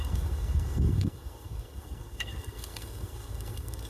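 Marinade sizzling faintly on vegetables on a hot grill screen, with a short low thump about a second in and a couple of light clicks.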